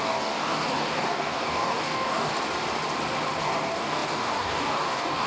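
Air bike's fan spinning fast under hard pedalling and arm pumping, a loud steady whoosh.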